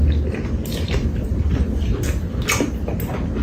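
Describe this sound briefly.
Two people quietly slurping and chewing spaghetti noodles. A few faint clicks of chopsticks against bowls and a plastic container come through.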